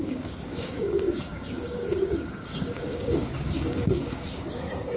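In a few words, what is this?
pigeon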